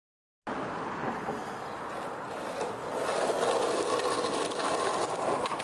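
Skateboard wheels rolling over rough concrete: a steady gritty rolling noise that grows louder about halfway through, with a few faint clicks. It comes in after a moment of dead silence at the start.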